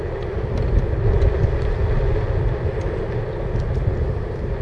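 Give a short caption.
Riding noise from an e-bike rolling along a tarmac road: uneven low wind rumble on the microphone and tyre noise, under a steady mid-pitched hum, with a few light ticks.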